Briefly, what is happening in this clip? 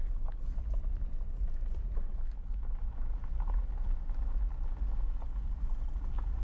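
A vehicle driving slowly on a gravel road, heard from inside: a steady low rumble of engine and tyres.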